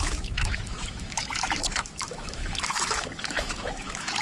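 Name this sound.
kayak paddle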